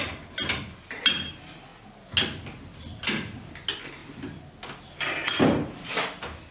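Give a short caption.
Wood being worked by hand.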